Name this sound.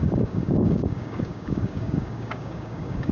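wind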